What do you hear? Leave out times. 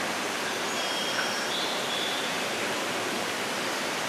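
Steady rush of running water in an aquarium exhibit, with a few faint, short, high chirps.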